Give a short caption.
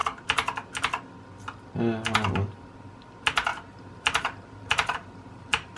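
Keys of a backlit gaming keyboard clicking as they are pressed, first in quick runs.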